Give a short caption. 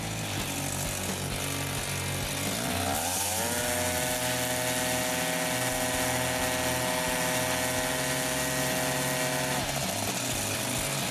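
Paramotor engine and propeller running at idle.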